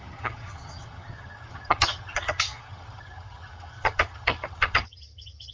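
Sharp wooden knocks and taps as a hatchet and wooden poles strike the cabin frame, several in quick succession about three and a half seconds in, with small birds chirping throughout. The knocking stops about four and a half seconds in, leaving a quieter stretch of bird chirps.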